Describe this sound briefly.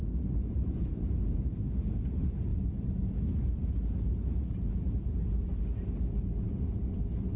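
Cabin noise in an Airbus A320 during landing: a steady low roar of the engines and airflow with a constant hum.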